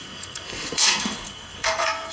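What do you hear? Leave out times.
Dishes and cookware clinking and knocking as they are handled, in scattered short strikes.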